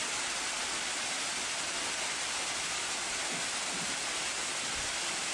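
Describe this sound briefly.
Water pouring down a stepped stone cascade waterfall: a steady, even rush of falling water that does not change.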